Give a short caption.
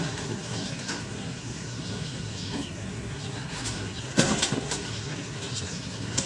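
Rabbits scuffling about in a wire hutch.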